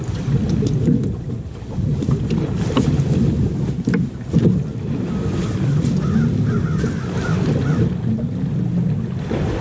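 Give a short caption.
Wind buffeting the microphone, with small waves lapping against the bass boat's hull. The low rumble swells and fades irregularly.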